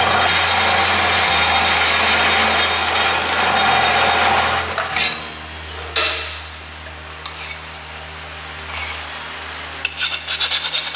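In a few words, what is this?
metal saw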